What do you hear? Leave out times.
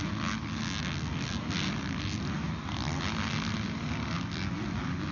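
Several motocross bike engines running and revving at once, their pitch rising and falling as the bikes race around a dirt track.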